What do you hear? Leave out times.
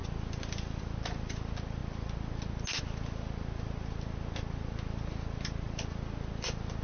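Plastic tabs of an Asus C300 Chromebook's display bezel snapping loose as the bezel is pried off the screen: sharp, irregular clicks, some in quick pairs, over a low steady hum.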